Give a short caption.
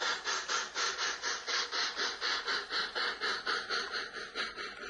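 Sound-fitted model streamlined steam locomotive (LNER A4 Pacific type) running with a steady, quick chuff and steam hiss as it pulls out with its coaches.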